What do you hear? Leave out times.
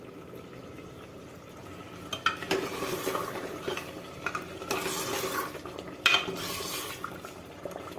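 A metal ladle stirring thick keema in an aluminium pressure cooker pot, scraping and clinking against the metal.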